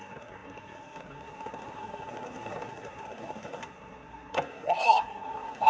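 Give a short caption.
Skateboard wheels rolling over stone paving, a steady rumble.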